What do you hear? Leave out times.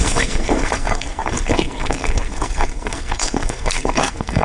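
Close-miked chewing and biting of a stuffed steamed bun, with a steady run of wet mouth clicks and smacks.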